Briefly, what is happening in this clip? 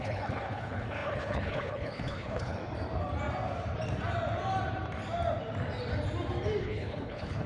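Basketball game in a large gymnasium: a steady hubbub of players' and spectators' voices echoing in the hall, with a basketball bouncing on the hardwood and short knocks and clicks of play throughout.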